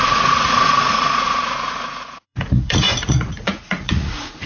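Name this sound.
reciprocating saw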